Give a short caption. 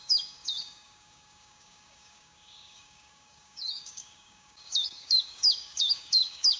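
Small songbirds singing.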